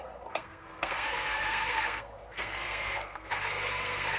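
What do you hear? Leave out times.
Electric drive motor and gearbox of a toy-scale radio-controlled CAT wheel loader whining in repeated spurts as it drives over dirt, the pitch rising and falling with the throttle and cutting out briefly between runs.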